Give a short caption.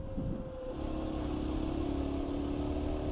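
Aprilia RS 125's 125 cc single-cylinder four-stroke engine heard from the rider's seat with wind noise.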